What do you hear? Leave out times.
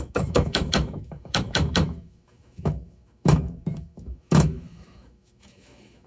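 Saw chain and metal parts clinking and rattling on a Husqvarna 572 XP chainsaw as its bar and chain are fitted by hand.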